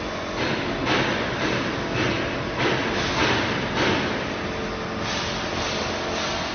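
UV flatbed printer running a print job on ceramic tile, its print-head carriage shuttling back and forth on its rail. The noise swells with the passes, about every half second to a second at first, then evens out in the second half.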